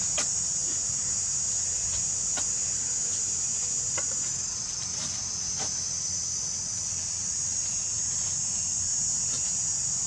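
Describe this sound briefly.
A steady, high-pitched drone of insects, with a few short scrapes and knocks of a shovel blade digging into dry, stony soil.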